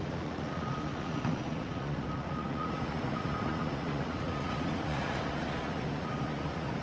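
Demolition excavator's diesel engine running with a steady low rumble, while a backup alarm beeps about once a second.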